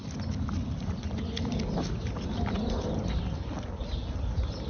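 A litter of Miniature Schnauzer puppies nursing from their mother, with many quick, irregular sucking and smacking clicks.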